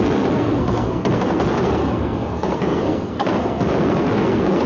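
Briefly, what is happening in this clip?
Aerial fireworks show: shells bursting in quick succession in a dense, very loud barrage of bangs and crackle.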